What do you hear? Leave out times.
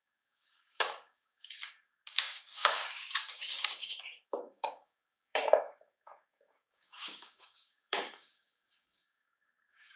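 Irregular rustling and crinkling of plastic packaging, with a few sharp clicks and soft knocks, as a bagged charging cable and a wall charger are unpacked and set down on a tabletop.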